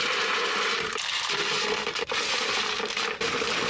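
Granola and chocolate chips poured into a container, a loud, steady dry rattle and rustle.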